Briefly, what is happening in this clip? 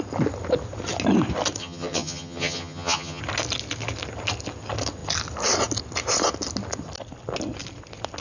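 Close-miked chewing of a mouthful of rice, quail eggs and chicken: dense quick wet clicks throughout.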